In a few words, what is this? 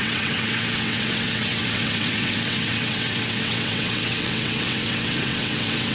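food processor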